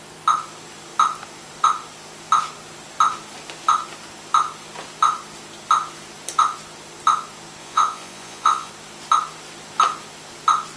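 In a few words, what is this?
beep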